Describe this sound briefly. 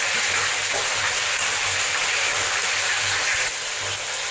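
Mustard-greens paste sizzling in hot oil in a kadai as it is stirred, its moisture cooking off.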